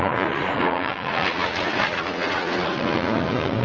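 A steady, loud rushing roar of a jet aircraft passing overhead.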